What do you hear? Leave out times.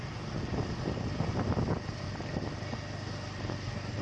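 Motorcycle engines running as traffic passes on the road, with wind buffeting the microphone.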